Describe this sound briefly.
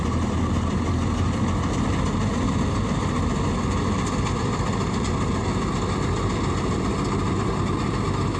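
Mahindra Arjun Novo 605 DI tractor's diesel engine running steadily under load, driving a Gahir Nippy45 tractor-mounted mini combine harvester as it cuts and threshes rice; a continuous low engine hum mixed with the noise of the threshing machinery.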